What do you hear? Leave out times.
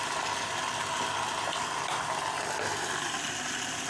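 BONIQ sous vide immersion circulator running with a steady hum while a zipper freezer bag of peaches in syrup is lowered into its water bath.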